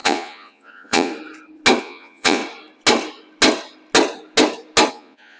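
Nine hammer blows on steel, striking a wrench on a truck air-brake chamber's mounting nut to break loose a stubborn nut. Each blow clangs with a brief metallic ring, and the blows come faster toward the end.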